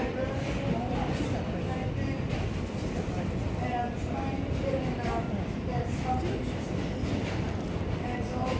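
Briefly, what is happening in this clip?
Steady rumble and rattle of an R160A subway car running along the track, heard from inside the car.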